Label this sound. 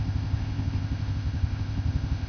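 motorcycle exhaust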